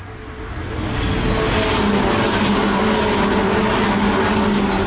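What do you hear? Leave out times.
JR 117 series electric multiple unit passing at speed: its MT54 DC traction motors hum loudly over the rumble of wheels on rail.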